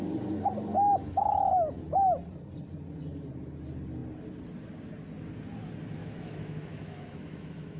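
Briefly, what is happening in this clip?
Spotted dove cooing.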